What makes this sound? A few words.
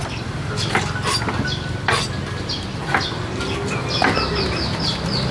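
wok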